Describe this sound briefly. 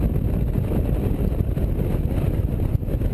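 Touring motorcycle running at road speed on a winding road, engine note over a steady rush of wind noise.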